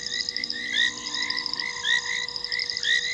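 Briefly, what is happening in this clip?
Dense chorus of frogs calling: many short chirps repeating rapidly and overlapping at several pitches.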